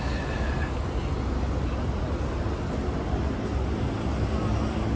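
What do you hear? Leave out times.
Steady low rumble of motor vehicles, traffic and running engines.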